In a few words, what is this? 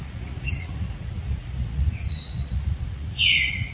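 bird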